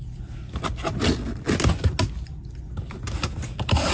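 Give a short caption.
Cardboard shipping box being handled.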